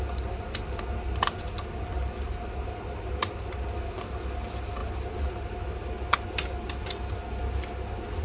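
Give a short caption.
Scattered light clicks and taps from gloved fingers handling a tablet's charging-port board and flex cable in its plastic midframe.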